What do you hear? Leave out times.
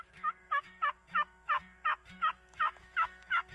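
Turkey yelping.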